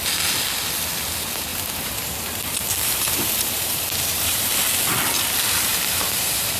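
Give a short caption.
Pork pieces sizzling steadily on the grate of a charcoal kettle grill.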